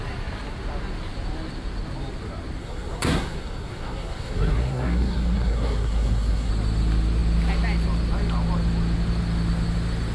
四知四村, Hsinchu City - Construction site
Site construction sound, traffic sound, Binaural recordings, Sony PCM D100+ Soundman OKM II